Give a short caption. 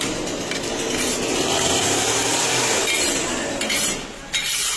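A metal skimmer scraping and tapping against a cast-iron kazan as rice is pushed into a mound.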